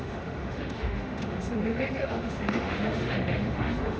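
Indistinct voices and background chatter of people in a large venue, with a few faint knocks.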